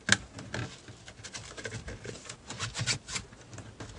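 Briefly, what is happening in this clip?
Plastic dashboard trim on an Audi Q5 being pried loose by hand with a plastic trim tool.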